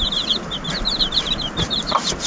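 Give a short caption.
A brood of domestic chicks peeping continuously in rapid, high chirps, with a handful of short clucks from the mother hen.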